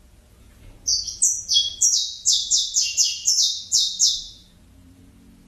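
Saffron finch (canário-da-terra) singing: a quick run of about a dozen sharp, high chirps, starting about a second in and stopping near the end.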